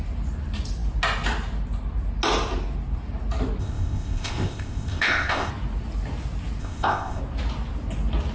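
Metal tool clanking against the hollow steel frame of a flat-pack desk during assembly: four separate knocks with a short ring, the loudest about two and five seconds in, over a steady low hum.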